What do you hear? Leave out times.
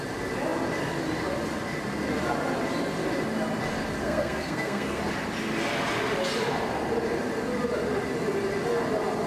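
Steady gym room noise: a continuous dense rumble with indistinct voices mixed in.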